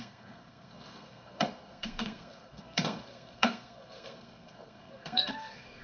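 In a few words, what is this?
spoon in pot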